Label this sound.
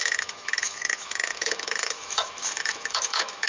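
screwdriver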